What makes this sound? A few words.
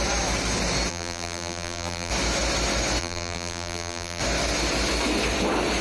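boat engine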